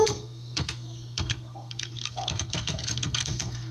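Computer keyboard typing: an irregular run of quiet key clicks, thickest a little past the middle, as a short phrase is typed.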